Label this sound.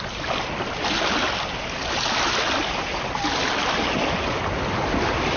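wind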